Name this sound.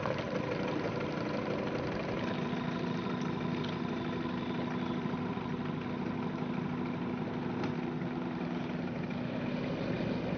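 engine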